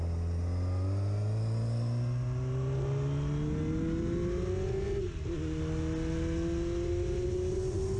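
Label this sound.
motorcycle engine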